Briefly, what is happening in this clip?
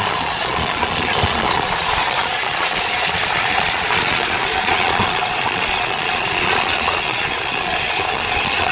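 Passenger train running at speed, about 100 km/h, heard from on board: a steady rushing and rattling running noise with a faint steady whine.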